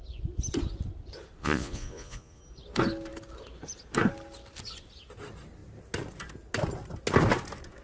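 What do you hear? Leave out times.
Dishes and utensils clinking and knocking at irregular intervals, a few strikes ringing briefly.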